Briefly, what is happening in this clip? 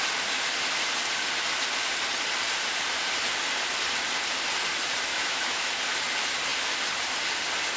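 Steady, even rushing hiss with no distinct knocks or breaks, and a faint high whine underneath.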